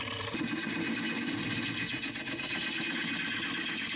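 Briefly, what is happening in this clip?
A gouge cuts a spinning apple wood bowl blank on a Rikon wood lathe, with the lathe's motor humming underneath. For the first part the cutting noise keeps breaking off for moments.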